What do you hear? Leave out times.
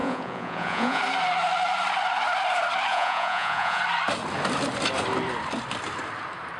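Car tyres squealing as a car drifts sideways, with its engine revving. The sound shifts abruptly a few times, as between cut shots.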